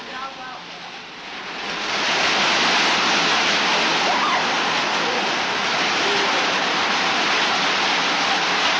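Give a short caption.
Loud, steady din of power looms running together in a mill weaving shed.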